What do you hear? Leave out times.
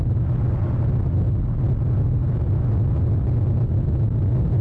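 Loud, steady low rumble of wind buffeting an outdoor webcam's microphone, with no separate events.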